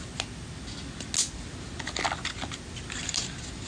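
Small plastic clicks and ticks of a lipstick tube and its cap being handled and snapped together, with a sharp click about a third of the way in, a run of softer ticks in the middle and another sharp click near the end.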